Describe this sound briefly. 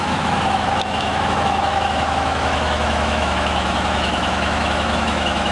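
Harley-Davidson Ultra Classic's air-cooled V-twin engine: a few clicks.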